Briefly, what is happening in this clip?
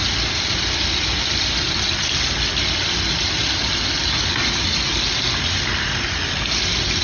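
Sink faucet running steadily while water is scooped by hand onto hair.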